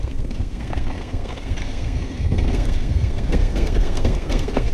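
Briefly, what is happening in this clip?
Wind buffeting a GoPro Hero 5's microphone with a heavy low rumble, over a mountain bike rolling down a dirt singletrack: tyre noise on dirt with scattered knocks and rattles as the bike goes over bumps.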